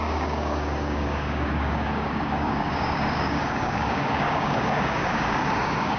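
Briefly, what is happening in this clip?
Road traffic: cars and trucks passing and pulling away through an intersection in overlapping swells of tyre and engine noise.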